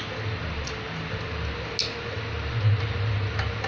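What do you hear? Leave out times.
Budgerigar tapping its beak against a mirror: sharp, irregular taps, about eight or nine of them.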